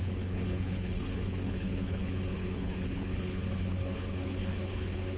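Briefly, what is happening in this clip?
Engines of cargo-handling machinery running in a ship's cargo hold.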